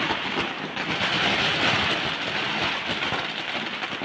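A long string of firecrackers going off in a dense, rapid crackle that runs together into a loud continuous rattle, dying away right at the end.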